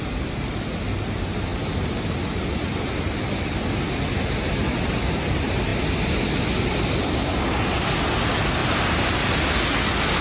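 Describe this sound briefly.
Steady roar of the Sunwapta River's whitewater plunging over Sunwapta Falls into the gorge.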